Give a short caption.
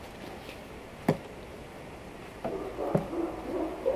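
Two sharp knocks.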